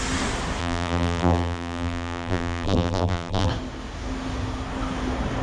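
Scrap metal knocking and clanking a few times, loudest about two and a half to three and a half seconds in, over a steady hum.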